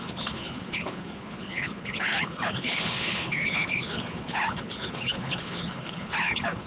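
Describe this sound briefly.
Young black francolins calling from a cage.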